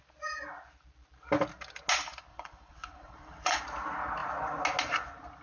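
Sharp plastic clicks and snaps from a Rexus F26 gaming headset's clip-fastened ear-cup housing as it is pried and worked apart with a thin metal tool, about five clicks with the loudest about one and a half seconds in. Between the later clicks the tool scrapes against the plastic for a second or so.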